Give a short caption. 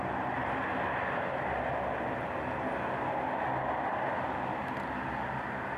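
Twin-turboprop regional airliner rolling out along the runway after landing.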